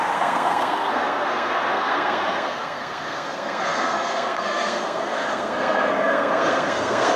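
Jet engines of an Airbus A320-family airliner on final approach with its landing gear down: a steady rushing drone that dips briefly partway through, then grows louder toward the end as the aircraft comes closer.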